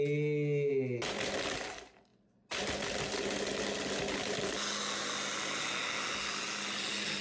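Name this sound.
blender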